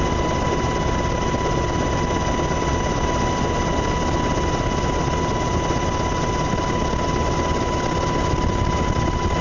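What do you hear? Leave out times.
Helicopter in flight heard from inside the cabin: a loud, steady rush of rotor and turbine noise with a steady high whine.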